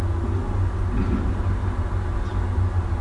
Maribor, Slovenia - one square meter: electrical box
atop the concrete wall sits one ruined electrical box, with various holes in the side in which a small microphone can be placed. all recordings on this spot were made within a few square meters' radius.